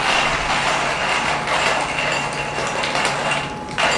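Coffee beans being crushed in a stainless-steel hand coffee grinder as its crank is turned: a steady, dense crunching and crackling, with a brief break near the end.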